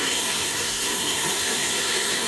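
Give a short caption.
New Fluidmaster toilet fill valve running open, water hissing steadily into the tank as it refills. The float has not yet risen to the shut-off level.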